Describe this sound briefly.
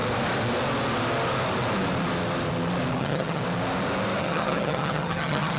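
Many demolition-derby SUV and small-truck engines running and revving at once, a dense, steady engine noise with pitches wavering up and down.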